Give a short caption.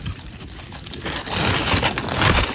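Dry fallen leaves rustling and crackling as hands and a knife work through the leaf litter while mushrooms are cut and picked, in a few bouts with small clicks.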